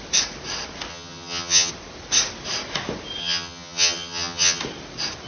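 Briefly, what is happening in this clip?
Black felt-tip marker drawing small squares on paper.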